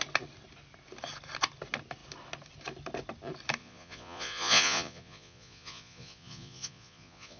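Small handling clicks and taps, with a short rustle of paper about four seconds in.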